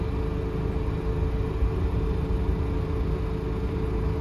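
Volkswagen-group car's engine idling steadily: an even hum with a constant mid-pitched tone over a low rumble.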